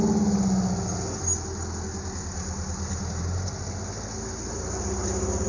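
Off-road 4x4 engine running at low revs as it crawls over a rough muddy track, picking up revs near the end.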